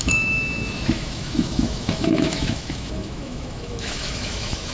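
Metal ladle stirring and scraping chicken masala in an aluminium cooking pot, with a sizzling hiss and light clinks. A short, high ding rings once near the start.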